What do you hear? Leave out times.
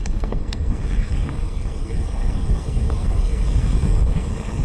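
Mountain bike being ridden over a dirt trail.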